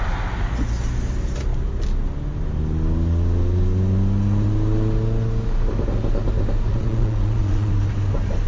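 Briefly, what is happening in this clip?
VW Mk7 GTI's 2.0-litre turbocharged four-cylinder, APR Stage 2 tuned with a CTS downpipe, pulling through the gears of its six-speed manual.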